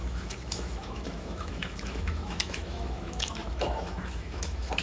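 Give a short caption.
Chewing and mouth sounds of people eating rice and fish curry by hand, with many short clicks and scrapes as fingers mix the food on stainless steel plates, over a steady low hum.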